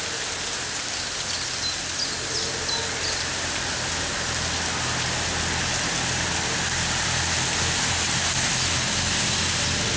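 Steady rain hiss. A few faint high chirps come about two and a half seconds in, and a low rumble grows louder through the second half.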